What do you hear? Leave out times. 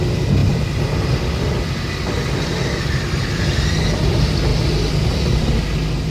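Car driving, heard from inside the cabin: a steady drone of engine and tyre noise.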